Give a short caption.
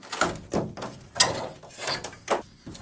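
Steel stiffener brackets, cut free at top and bottom, being pulled off a Sprinter van's sheet-metal side panel, knocking and clanking against the panel.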